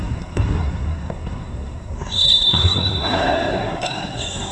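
Basketball game play: the ball thudding on the court, short high squeaks of shoes, and voices calling out from about midway.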